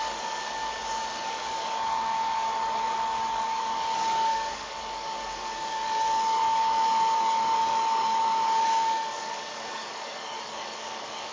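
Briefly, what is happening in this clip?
Handheld hair dryer blowing steadily with a high whine, drying a coat of crackle medium on a ceramic piece.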